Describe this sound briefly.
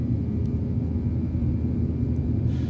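Cabin noise of a Boeing 737 airliner climbing after takeoff, heard inside the cabin: a steady low drone from its twin jet engines, with a few constant hum tones above it.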